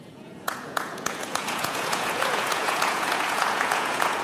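Audience applause: a few separate claps about a second in that swell into full, steady clapping from the whole crowd.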